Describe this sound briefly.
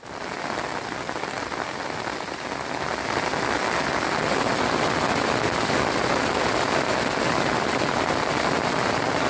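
Heavy rain pouring onto flooded paddy fields, a steady hiss of drops striking standing water.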